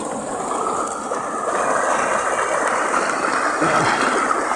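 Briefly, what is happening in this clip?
Shallow, fast-flowing stream rushing and gurgling over rocks close by: a steady, loud rush of water.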